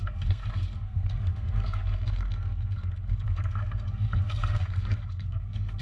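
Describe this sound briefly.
New Holland excavator's diesel engine running steadily under load, with the bucket scraping and knocking through soil and stones again and again.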